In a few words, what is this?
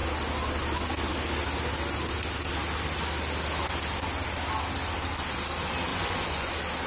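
rain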